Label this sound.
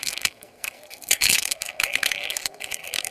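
lipstick tubes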